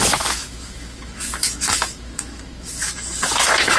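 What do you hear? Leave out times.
Magazine pages being turned and handled: irregular rustling and crinkling of paper.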